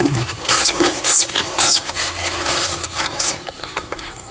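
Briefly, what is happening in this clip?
Irregular short plastic scrapes, rubs and clicks from PVC conduit and its fittings being handled and pushed into place.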